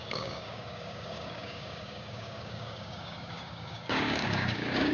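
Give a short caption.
Steady hum of traffic on a highway bridge, with a truck crossing.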